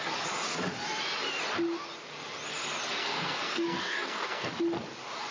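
Several electric RC racing trucks running on the track, their brushless motors whining up and down in pitch over a constant noise of tyres and running gear. A few short low beeps sound during it.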